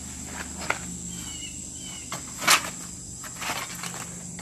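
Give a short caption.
Metal-tined rake scraping and dragging through pieces of old asphalt roofing shingle on grass, in irregular strokes with rustling and clatter. A steady high-pitched tone runs underneath.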